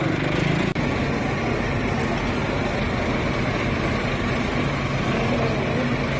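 Tractor diesel engine running steadily at a low, even pitch, with a brief break about a second in.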